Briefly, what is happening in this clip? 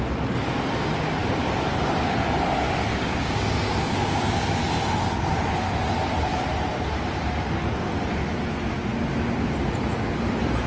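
Road traffic with vehicle engines running past.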